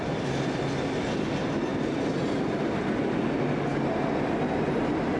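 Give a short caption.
Two diesel locomotives, a Pacific National G class and BL class, running light engine: a steady diesel engine sound with running noise on the rails.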